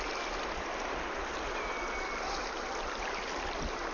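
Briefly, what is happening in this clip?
Steady wash of wind and gently lapping river water at the tideline, with low wind rumble on the microphone.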